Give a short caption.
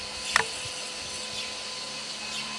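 Insects chirping steadily, a high continuous chirring with faint repeated chirps.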